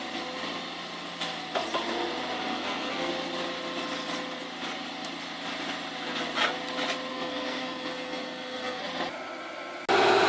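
Valmet tracked forestry harvester's engine and hydraulics running, heard from inside the cab: a steady hum with a held hydraulic whine and a few knocks as the rake-fitted harvester head works the brush and soil. About ten seconds in the engine sound turns abruptly louder.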